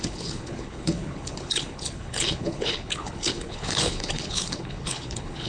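A mouth chewing a potato chip, with irregular crisp crunches; the plainest come about a second in and again around four seconds in.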